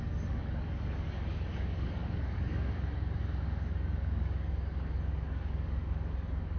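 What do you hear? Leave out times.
Steady low rumble of vehicle engines and traffic.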